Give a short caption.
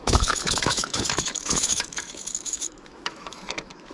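Hybrid striped bass thrashing in a landing net on concrete while being unhooked, its Rattletrap lure and treble hooks clattering and rattling.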